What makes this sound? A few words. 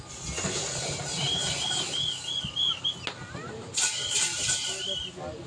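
whistle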